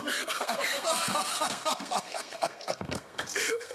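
Several people laughing and chattering over one another, with no single clear voice.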